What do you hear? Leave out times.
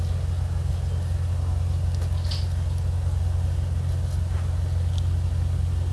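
A steady low hum runs throughout, with a few faint short scratches as a felt-tip marker writes on the plastic pot wrapping.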